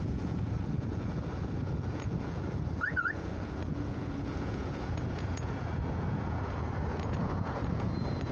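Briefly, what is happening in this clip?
Motorcycle riding at speed, its engine running steadily under the rush of wind over the microphone.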